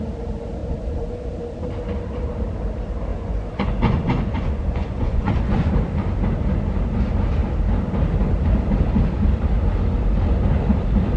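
Seoul Subway Line 4 train running on the track with a low rumble that grows louder, its wheels clacking over rail joints in a quick run of clicks from about three and a half seconds in.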